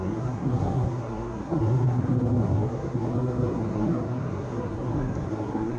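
Car driving along a road, heard from inside the cabin: a steady low rumble of engine and tyre noise that swells a little about one and a half seconds in.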